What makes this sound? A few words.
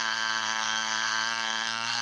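model airplane engine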